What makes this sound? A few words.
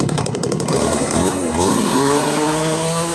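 chainsaw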